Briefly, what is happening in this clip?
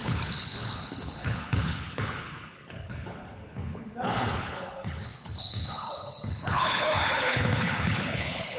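A basketball bouncing repeatedly on a hardwood gym floor during play, with shoes squeaking and players' voices in the hall.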